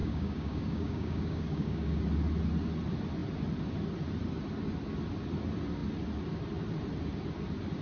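Steady low rumble of background noise with a faint hiss above it, with no distinct events.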